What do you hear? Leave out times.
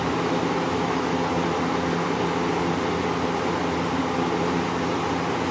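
1979 Kmart 20-inch box fan, model K-223, running steadily: an even motor hum under a rush of air from the blades. The fan is freshly cleaned and oiled, and the motor is in good condition.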